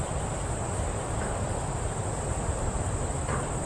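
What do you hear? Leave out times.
Steady, high-pitched chorus of insects, with faint clicks and knocks now and then.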